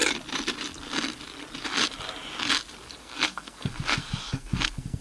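Crisp pani puri shells being bitten and chewed close to the microphone: repeated crunches, with a quick run of sharper ones near the end.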